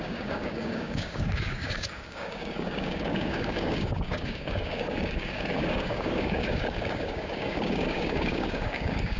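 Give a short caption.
Mountain bike riding down a rough trail: tyres rolling over dirt and stones, with frequent knocks and rattles from the bike over bumps.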